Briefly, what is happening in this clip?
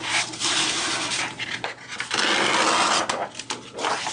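Sheets of newsprint paper rustling and crackling as they are lifted and turned over.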